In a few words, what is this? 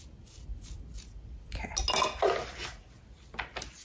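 paintbrush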